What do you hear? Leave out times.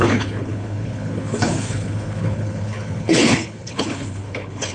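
Hitachi ZX60 mini excavator's diesel engine running steadily.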